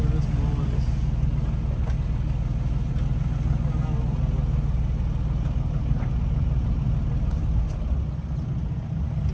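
Safari game-drive vehicle's engine idling: a steady low hum.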